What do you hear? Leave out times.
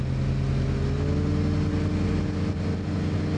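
Ski boat's engine running steadily under way, with water rushing and spraying along the hull.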